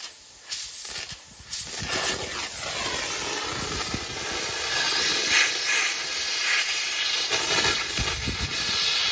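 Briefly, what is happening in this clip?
Arcair SLICE exothermic thermal lance.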